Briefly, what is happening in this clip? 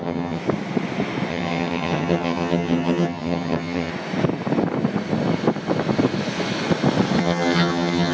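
Jet noise of a Boeing 747-400's four turbofan engines at takeoff power during the takeoff roll and lift-off.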